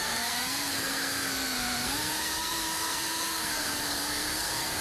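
FPV quadcopter's electric motors and propellers whining, the pitch shifting up and down a little, over a steady hiss.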